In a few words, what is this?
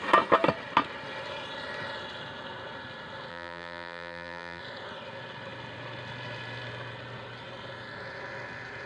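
cooking pot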